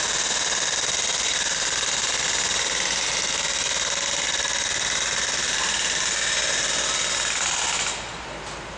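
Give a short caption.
Hammer drill hammering steadily.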